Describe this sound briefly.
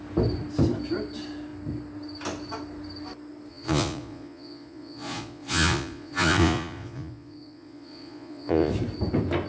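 Wooden stringers and cross pieces knocking and thudding against a fibreglass boat hull as they are set in place: a run of irregular, loud knocks, some in quick clusters. A faint steady hum and an evenly pulsing cricket chirp run underneath.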